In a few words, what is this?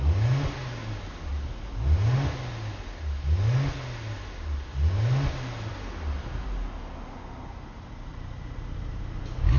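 car exhaust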